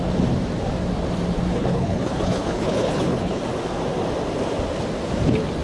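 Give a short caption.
Twin outboard motors of a Pro-Line cabin boat running through rough, breaking inlet waves, with heavy surf wash and wind buffeting the microphone.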